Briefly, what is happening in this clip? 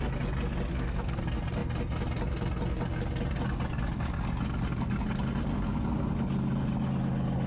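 Big-block V8 engine of a GMC tow truck running at low speed as the truck rolls slowly in gear, heard from inside the cab.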